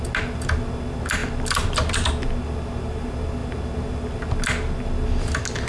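Computer keyboard keys being pressed: scattered short clicks, a quick run of them in the first half and two more near the end.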